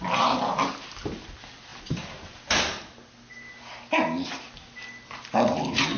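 German Shepherd puppy and adult German Shepherd growling and barking in rough play: a handful of short, harsh bursts with quiet gaps between them.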